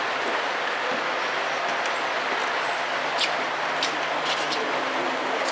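Model railway train running on its track, a steady running hiss with a few sharp clicks in the second half.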